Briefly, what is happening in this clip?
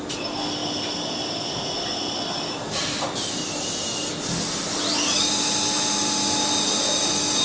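CNC vertical machining centre milling a billet aluminium inlet manifold.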